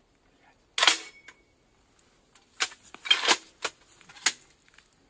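A few sharp, short clacks, close by: one about half a second in, then a quick run of four or five over the next two seconds.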